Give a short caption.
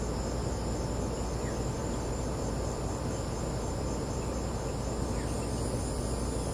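Crickets chirping in a steady chorus of overlapping high, pulsing trills.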